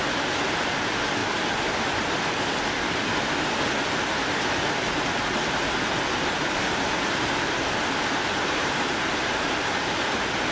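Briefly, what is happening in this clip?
Heavy rain pouring down, a steady, loud hiss with no break.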